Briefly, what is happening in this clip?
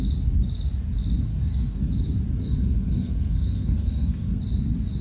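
Woodland ambience.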